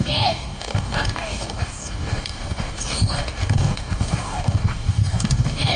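A horse cantering and jumping on a soft arena surface: dull hoofbeats in uneven groups. Short whistled bird calls sound above them.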